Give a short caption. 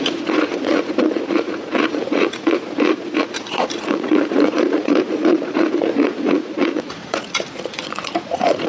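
A person biting and chewing crunchy chalk close to a microphone: a dense run of crackling crunches with sharper, louder bites now and then.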